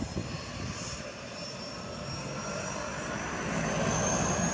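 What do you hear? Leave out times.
Thrush agricultural plane's turboprop engine at taxi power: a steady propeller drone with a thin high turbine whine.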